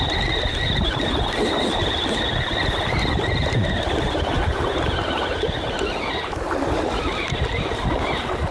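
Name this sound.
fishing reel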